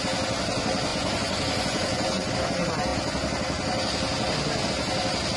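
Gravity-feed spray gun hissing steadily as it sprays white duco lacquer, over a steady mechanical drone.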